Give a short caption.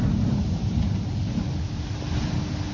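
A 295-foot steel hopper barge side-launched down wooden launch ways: a steady low hum.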